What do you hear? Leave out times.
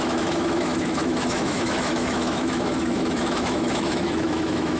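Truck engine running, heard from inside the cab while driving.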